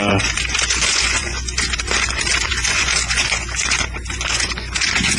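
Plastic snack packet crinkling and crackling in irregular small rustles as it is handled and turned over in the hands.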